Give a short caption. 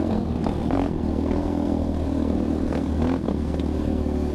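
Yamaha Raptor 700R quad's single-cylinder four-stroke engine running under way on a dirt trail, heard from on board. Its pitch rises and falls as the throttle is worked.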